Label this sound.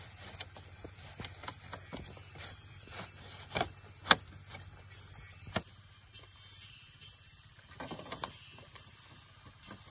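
insects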